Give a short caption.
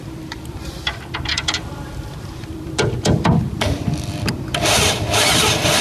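Power drill driving screws while a resin chiavari chair is assembled.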